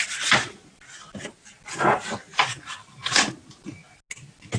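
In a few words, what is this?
book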